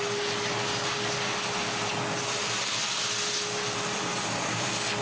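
Vacuum cleaner running steadily, with an even motor whine under the rush of air, its hose nozzle sucking leftover coffee grounds from the threads of a coffee grinder's upper burr carrier.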